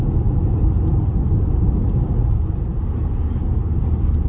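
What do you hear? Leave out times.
Car driving along, a steady low rumble.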